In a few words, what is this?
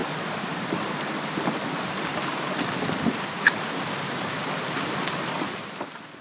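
river water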